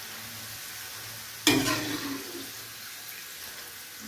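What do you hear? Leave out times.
Pakodas deep-frying in hot oil in a steel kadai, a steady sizzle, while a wire spider strainer lifts them out of the oil.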